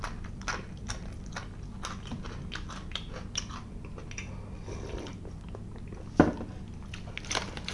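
Close-up crunching and chewing of thin, crisp salted bread sticks, a run of short crackly bites. Midway comes a sip from a glass mug of tea, then a single sharp knock, the loudest sound, before the crunching resumes.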